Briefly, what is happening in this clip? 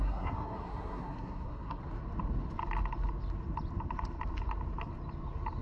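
Wind rumbling on a moving camera's microphone, with a busy, irregular clicking and rattling over it.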